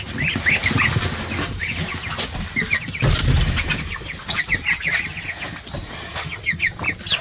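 A brooder flock of young meat chickens and ducklings peeping, many short high chirps over and over. A single thump about three seconds in.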